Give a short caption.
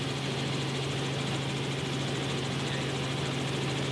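Aircraft engine drone heard inside the cabin in flight: a loud, steady hum with a constant low tone and an even rush of noise, unchanging throughout.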